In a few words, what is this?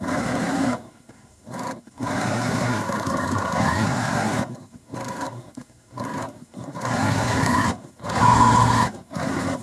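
sewing machine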